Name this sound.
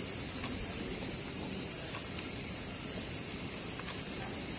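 cicada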